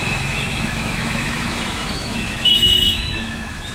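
Steady road traffic and engine noise while driving, with a short, loud vehicle horn blast about three seconds in.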